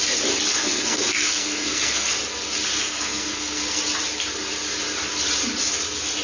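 Handheld shower head spraying water steadily onto a dog's wet coat and the shower tray, a continuous hiss of running water in a tiled shower stall.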